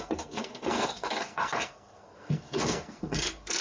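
A stainless steel box grater and a fork being handled: several separate clattering knocks and scrapes of metal on metal, with a short pause about halfway through.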